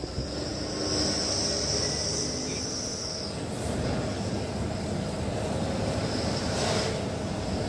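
Sany dump truck's diesel engine and road noise heard from inside the moving cab. A high squeal comes in about half a second in and stops sharply a couple of seconds later. Two short hissing bursts follow, a few seconds apart.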